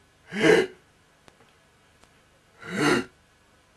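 A man's voice giving two short, loud exclamations, one just under a second in and the other about three seconds in.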